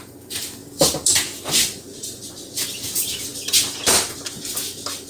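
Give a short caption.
A few short, sharp knocks and clicks of utensil and pan handling at a frying pan of melting butter on an electric stove.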